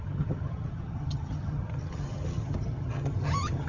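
Low steady outdoor rumble, with a few faint knocks about half a second in and a short rising squeak near the end.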